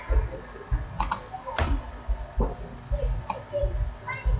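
A handful of scattered, sharp clicks from a computer keyboard and mouse as a document is edited, the loudest about halfway through, with low soft thumps from the desk.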